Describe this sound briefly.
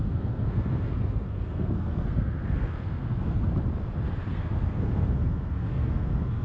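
Wind buffeting the microphone of a camera on a moving car, a steady low rumble over tyre and road noise, with a few brief swells of hiss.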